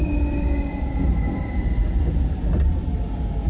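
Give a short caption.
209-series electric train's GTO-thyristor VVVF inverter whining as the train brakes, several tones falling in pitch as it slows, over the rumble of the wheels on the rails.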